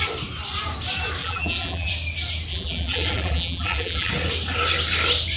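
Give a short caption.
Cow being milked by hand into a steel bowl.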